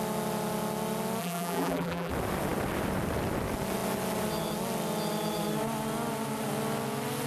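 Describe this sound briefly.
Quadcopter drone's propellers whining steadily.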